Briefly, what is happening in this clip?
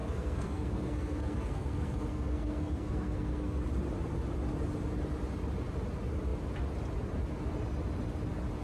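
Steady background ambience with a heavy low rumble and a faint steady hum that drops in and out.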